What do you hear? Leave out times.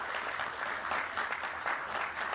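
Room full of people applauding.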